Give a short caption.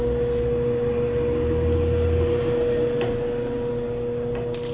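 A steady hum at two pitches throughout. Over it come scattered soft plops and splashes as small raw meatballs are dropped by hand into a pot of boiling broth.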